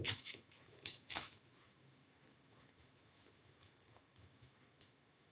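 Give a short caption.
Knitting needles clicking and scraping together, with the yarn rustling, as purl stitches are worked.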